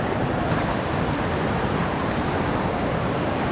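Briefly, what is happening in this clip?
Mountain stream rushing and splashing over boulders in small cascades close by, a loud, steady rush of water.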